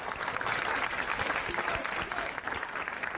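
Studio audience applauding, many hands clapping in a dense, even patter that eases off slightly near the end.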